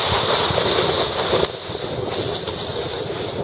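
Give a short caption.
Sled sliding fast down a snowy hill.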